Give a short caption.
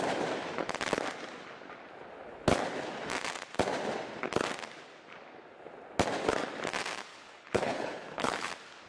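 Pyroweb Edition "Fusion" fireworks battery firing its shots one after another.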